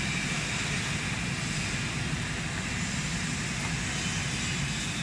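Industrial fruit and vegetable washing machine running: a steady mechanical hum under the even hiss of water churning and bubbling in its washing tank.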